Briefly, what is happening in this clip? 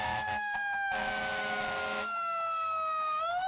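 Several fire truck sirens wailing together, slowly rising and falling in pitch as the trucks pass.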